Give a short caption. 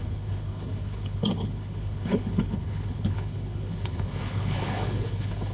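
Scattered clicks and light knocks of the plastic trim panels under a truck's dashboard being handled, over a steady low hum.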